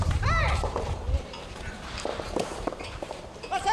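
A player's short shouted calls, one about half a second in and another at the very end, with two sharp knocks a few tenths of a second apart in between.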